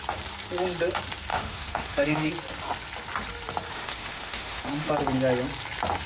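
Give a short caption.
Shallots, garlic, dry red chillies and curry leaves sizzling in hot oil in a kadai, stirred with a perforated metal spoon that clicks and scrapes against the pan.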